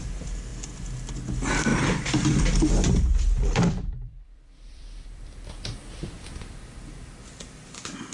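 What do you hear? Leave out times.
Sheet of reflective insulation crinkling and rustling as it is handled and pushed into a toaster oven's metal body, in bursts after a quiet start, with scattered knocks. Later comes a heavy low rumble and more rustling, the loudest part, as the oven is handled on the desk.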